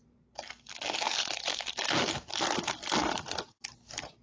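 Foil wrapper of a Bowman baseball card pack being torn open and crinkled by hand. A dense crackle starts about a second in and lasts a couple of seconds, followed by a few short crinkles.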